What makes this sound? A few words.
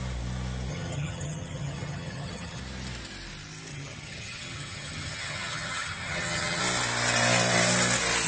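lawn mower engine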